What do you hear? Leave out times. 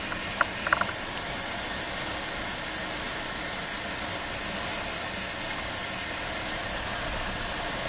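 Honda XR250 single-cylinder motorcycle running while riding, its engine buried in dense wind and road noise.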